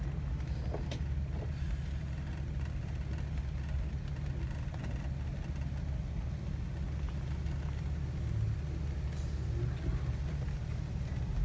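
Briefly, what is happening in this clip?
Jeep engine and drivetrain running steadily at low crawling speed, heard from inside the cab.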